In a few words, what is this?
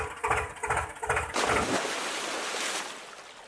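tractor engine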